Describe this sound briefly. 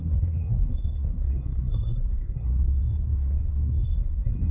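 Car cabin rumble of the engine and tyres as the car rolls slowly over a rough dirt track, low and steady throughout.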